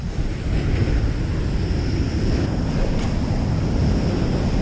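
Surf washing up the beach, with wind buffeting the microphone.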